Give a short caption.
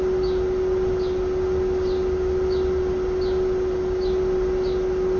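A steady pure tone held at one middle pitch, with no change in level.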